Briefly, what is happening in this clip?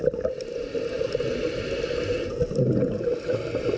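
Muffled underwater sound picked up through a camera's housing.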